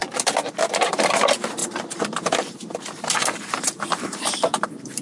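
Plastic scooter body parts being handled and pressed into place by hand: the underseat storage bin and panels give irregular clicks, knocks and rustling.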